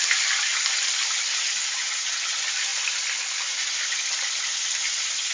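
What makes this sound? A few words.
deep frying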